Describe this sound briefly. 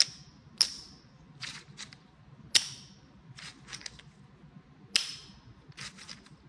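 Apache Majestic china clay poker chips clacking as they are counted off a stack in the hand and set down on a stack on a granite countertop.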